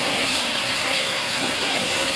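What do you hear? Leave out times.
Bath tap running steadily into a plastic washbasin.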